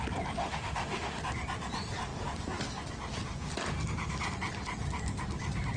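Dogo Argentino panting rapidly and rhythmically. One sharp knock stands out about three and a half seconds in.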